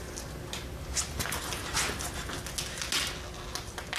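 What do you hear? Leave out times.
Mold material being broken and torn away by hand from a cured carbon fiber and epoxy part held in a vise: scattered crackles, snaps and tearing.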